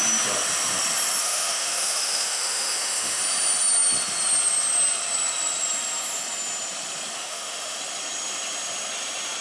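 Phal Power GP70 model gas turbine in a coaxial K-Max 1200 scale helicopter model spooling down on the ground. Its high whine falls steadily in pitch and fades over a steady rushing noise.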